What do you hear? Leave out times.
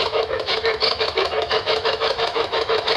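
PSB-11 spirit box sweeping AM and FM together.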